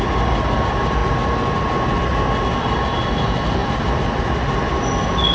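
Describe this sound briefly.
A 521 series electric train standing at a platform with its doors open, its onboard equipment humming steadily with a constant mid-pitched tone.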